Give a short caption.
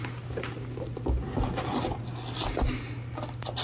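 Cardboard box being handled and opened: scattered light taps and rubbing.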